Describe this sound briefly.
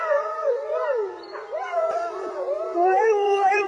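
A chorus of canine howls.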